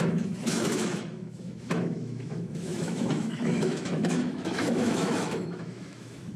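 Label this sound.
metal racks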